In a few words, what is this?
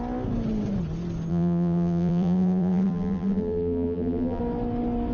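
car engine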